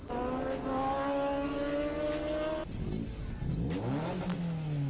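Sport motorcycle engines: one pulls away with its pitch climbing steadily, then about three seconds in several engines rev, their pitches rising and falling across one another.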